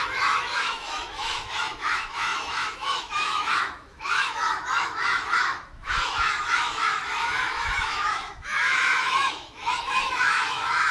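A large group of schoolchildren reciting loudly together in unison, a mealtime chant spoken in phrases with brief pauses between them, about four phrases in all.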